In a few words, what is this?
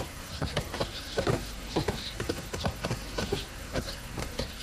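footsteps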